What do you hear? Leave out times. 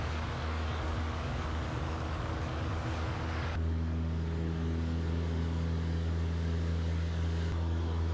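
Single-engine propeller aerobatic plane in flight: a steady low engine drone under a loud rushing airflow hiss that slides down in pitch.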